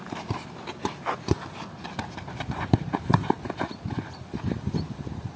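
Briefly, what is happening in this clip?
Quick, irregular footsteps of players running and scuffing on a dirt pitch.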